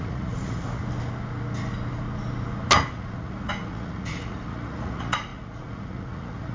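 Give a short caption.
Scattered metal clanks and knocks of pots and utensils over a steady low kitchen hum.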